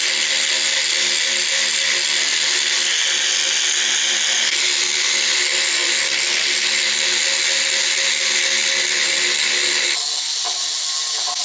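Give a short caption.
A small handheld electric scrubbing tool runs steadily with a constant whirring hum and hiss as it is worked over a burn-marked copper radiator pipe.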